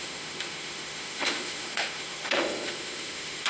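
Four sharp clicks of metal cooking utensils, the last the loudest, over a faint sizzle of tomatoes and nectarines searing on a hot Himalayan salt block.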